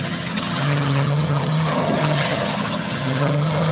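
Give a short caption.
Jeep Wrangler TJ's engine revving up and down several times under load as it climbs a steep, slippery dirt track, with tyres scrabbling on loose dirt and leaves.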